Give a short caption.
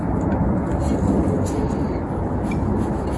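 New plastic LA660003 inducer fan wheel being handled and slid onto the motor shaft with gloved hands: soft rubbing with a few light clicks, over steady low background noise.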